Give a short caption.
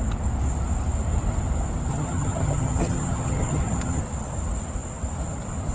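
A steady, high-pitched chorus of summer insects runs throughout, pulsing slightly. Under it is a continuous low rumble.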